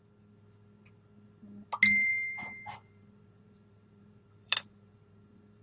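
A small metal object striking the tabletop about two seconds in, giving a single bright ding that rings for about a second, followed a couple of seconds later by one short, sharp click.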